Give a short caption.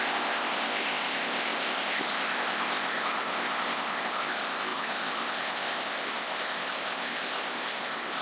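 Heavy hail and rain falling on paving and a flooded road, a loud, dense, steady hiss.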